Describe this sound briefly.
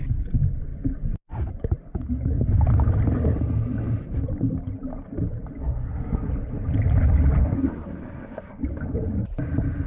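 Scuba diver breathing through a regulator underwater: a hiss on each inhale.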